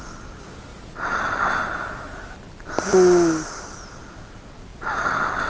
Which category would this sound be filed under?
Sound effects > Human sounds and actions